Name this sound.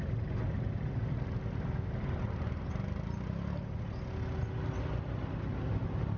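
car engine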